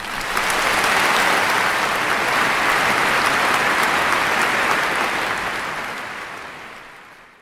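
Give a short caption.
Large audience applauding.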